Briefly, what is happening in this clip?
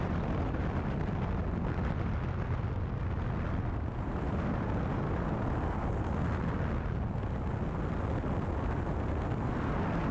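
A light high-wing propeller airplane's engine running steadily in flight, under a heavy rush of wind buffeting the microphone.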